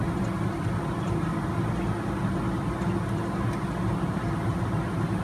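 Steady low hum of room machinery, such as ventilation or air conditioning, at an even level. A few faint light ticks come from small RC axle parts being handled.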